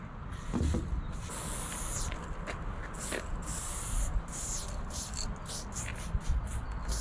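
Aerosol spray-paint can hissing in bursts as black paint is sprayed onto a wall: a few longer sprays of about a second, then a quick run of short puffs in the second half as small dots and strokes are laid down.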